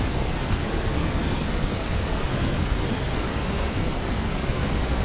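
Steady, even hiss of the recording's background noise, with no other sound.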